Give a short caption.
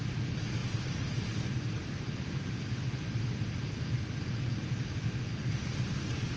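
Steady low rumble of an airliner's jet engines and airflow heard inside the passenger cabin in flight.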